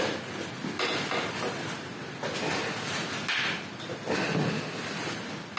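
Scattered short metallic clicks and scrapes as a branch-bending jack and doubled wire are handled and fitted by hand; the sharpest click comes about three and a half seconds in.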